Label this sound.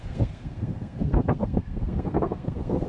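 wind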